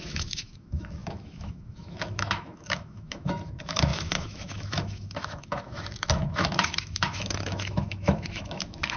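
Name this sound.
handling noise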